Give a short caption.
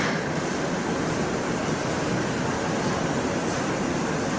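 A loud, steady rushing noise, like heavy machine or air noise in the room, with no clear speech.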